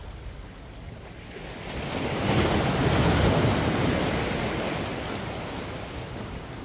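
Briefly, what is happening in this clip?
Ocean waves surging against a boulder breakwater.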